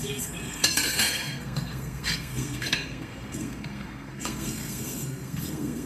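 Forks and spoons clinking and scraping on ceramic plates as people eat, with a few sharper clinks, the loudest a little after half a second in.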